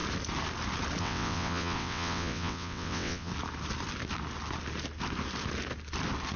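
Tent fly sheet flapping and snapping as it is shaken out by hand, a quick uneven run of fabric snaps, to shake off dirt and moisture.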